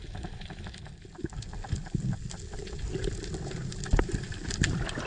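Underwater sound picked up by a dive camera: a muffled, steady water rush with many small clicks and crackles throughout.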